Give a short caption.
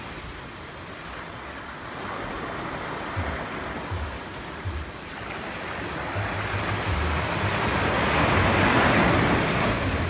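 Surf washing onto a beach.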